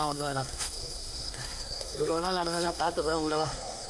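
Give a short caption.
Crickets chirring steadily in a night-time film soundtrack, with a man's voice speaking in three short phrases over them.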